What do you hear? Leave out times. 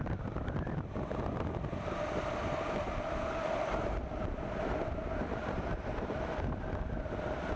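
Honda motorcycle on the move: loud, steady wind rush over the microphone mixed with the engine's running note, which wavers a little in pitch as the speed changes.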